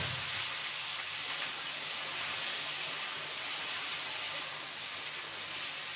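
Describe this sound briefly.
Potato pieces dropped into hot oil in a wok: a loud sizzle starts at once and slowly dies down as they fry.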